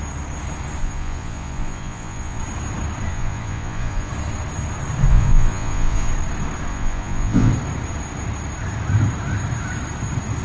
Parque La Castellana, Av., Medellín, Antioquia, Colombia - Ambiente Parque la Castellana
Ambiente grabado en rodaje de cortometraje Aviones de Papel. Locación: parque la castellana.
Sonido tónico: vehículos transitando, aves cantando.
Señal sonora: voces.
Equipo: Luis Miguel Cartagena Blandón, María Alejandra Flórez Espinosa, Maria Alejandra Giraldo Pareja, Santiago Madera Villegas, Mariantonia Mejía Restrepo.
Valle de Aburrá, Antioquia, Colombia, 3 October, 09:05